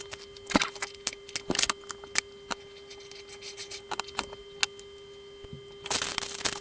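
Plastic Lego bricks clicking and tapping as small pieces are picked up and pressed onto a partly built model, with a denser run of rubbing and handling noise near the end as the assembly is lifted and turned. A faint steady hum runs underneath.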